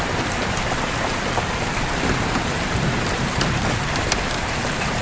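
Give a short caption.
Steady rain on an attic skylight: an even hiss of rain with single drops ticking on the glass. A low rumble of distant thunder swells up now and then.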